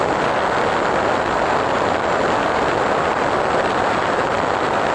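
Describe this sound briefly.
Steady rushing of airflow and the electric motor and propeller of an FPV Raptor 1600 mm model plane in flight, picked up by its onboard camera, with a constant high-pitched whine over it.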